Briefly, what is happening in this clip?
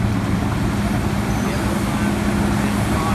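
Asphalt cold milling machine at work: a steady low diesel hum under a broad rushing, grinding noise as its drum cuts off the old road surface.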